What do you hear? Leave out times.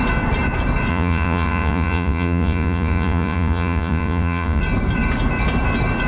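Skunk Train diesel locomotive rumbling as it rolls closer.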